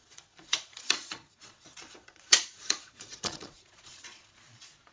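Hands handling a bamboo laptop table: a scattered series of sharp clicks and light wooden knocks, the loudest about two and a half seconds in.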